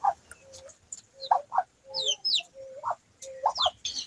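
A faint series of short calls from farmyard poultry, some rising at the end. A few thin, high chirps falling in pitch come around the middle and near the end.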